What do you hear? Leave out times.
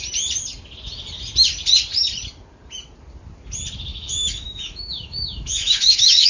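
Several small songbirds chirping and calling.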